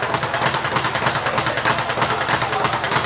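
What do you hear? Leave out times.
Speed bag being punched rapidly on a First Rate Boxing speed bag platform.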